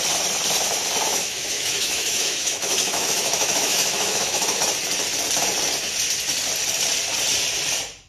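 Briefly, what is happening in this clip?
Small electric gear motors and first-version mecanum wheels of an RC car whirring and rattling as it drives over a wood-look floor.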